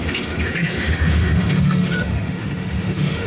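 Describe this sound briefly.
Rempeyek batter with peanuts sizzling and crackling in hot oil in a wok, over a steady low rumble.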